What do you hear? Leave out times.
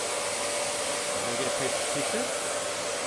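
Vacuum cleaner starting up.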